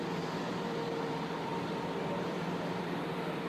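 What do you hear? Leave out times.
São Paulo Metro Line 1 train standing at the platform, its onboard equipment giving a steady hum with a few held tones.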